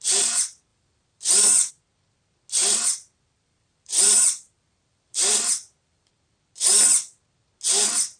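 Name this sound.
RC servo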